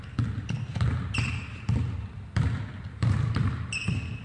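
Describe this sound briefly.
A basketball dribbled hard on a hardwood gym floor.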